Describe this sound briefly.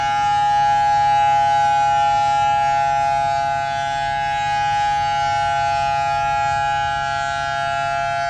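Federal Signal Thunderbolt 1000AT outdoor warning siren sounding a steady alert tone, swelling and easing only slightly in loudness. Its horn stays pointed one way because the rotator is broken.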